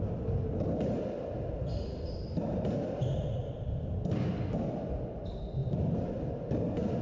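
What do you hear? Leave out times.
Squash rally: the ball smacking off rackets, the front wall and the side walls in a quick run of sharp knocks, with brief shoe squeaks on the wooden court floor a few times.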